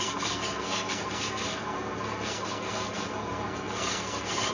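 Hand wire brush scrubbing slag off a stick weld on steel, in quick back-and-forth strokes about four a second, over a steady machine hum.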